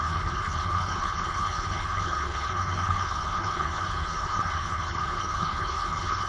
Utena, Lithuania, support wires at a dam
contact mics on support wires of the frozen dam